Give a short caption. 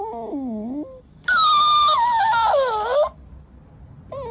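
A Shiba Inu whining in four long, drawn-out moans, each sliding down in pitch.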